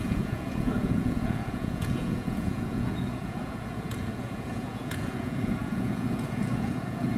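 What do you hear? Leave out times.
Steady low rumble of gymnasium background noise, with a few sharp knocks scattered through it.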